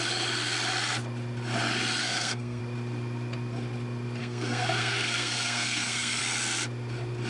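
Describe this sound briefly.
A gouge hollowing the inside of a spinning wooden bowl on a Jet lathe: a scraping hiss of wood being cut, in passes broken by short pauses as the tool comes off the wood.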